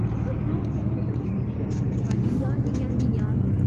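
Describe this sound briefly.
A steady low engine hum under indistinct talking from people close by.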